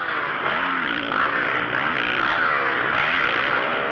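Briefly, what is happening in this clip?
Motocross bike engines revving hard.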